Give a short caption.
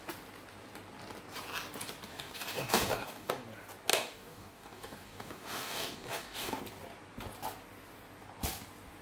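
A stiff cardboard product box being worked open by hand: rustling and scraping with scattered sharp knocks.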